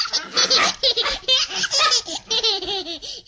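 A baby laughing in repeated bursts of giggles, which cut off suddenly at the end.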